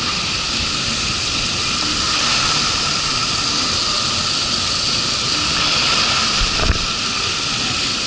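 Steady rushing of water and hiss as an inflatable tube slides across the wet wall of a water slide, with one brief knock about six and a half seconds in.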